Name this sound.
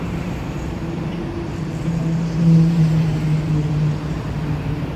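engine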